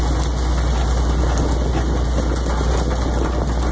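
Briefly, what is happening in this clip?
Steady rain-like hiss of water spray and splashing on a fishing boat at sea, over the constant low drone of the boat's engine.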